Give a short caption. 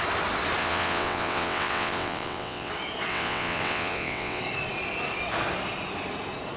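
Mine-train roller coaster cars rattling along the track.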